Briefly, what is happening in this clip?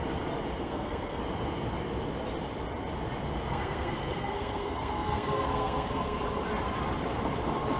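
Southeastern Class 376 electric multiple unit moving past along the platform: a steady rumble of wheels on the rails.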